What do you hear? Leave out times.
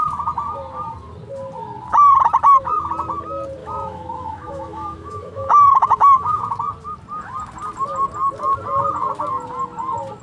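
Local zebra dove (perkutut) singing: a steady run of quick, rolling cooing notes.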